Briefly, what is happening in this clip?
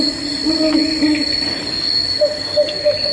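Night jungle animals calling.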